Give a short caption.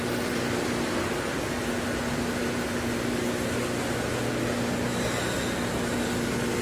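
Cemco 52-inch four-head planer sander running steadily: an even motor hum with a constant rush of air, and a brief click late on.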